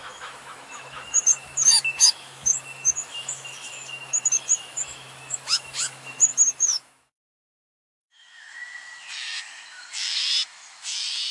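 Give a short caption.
Outdoor animal chorus.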